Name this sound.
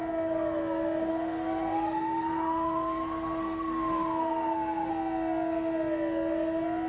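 siren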